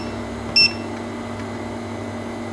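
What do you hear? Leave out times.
Key beeps from a ZJ-LCD-M water flow meter controller as its buttons are pressed.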